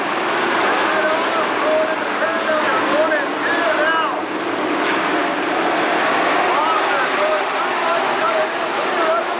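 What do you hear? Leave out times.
A pack of dirt-track sport modified race cars running at race speed, their engines rising and falling in pitch as they work through the turns, over a steady wash of engine noise from the field.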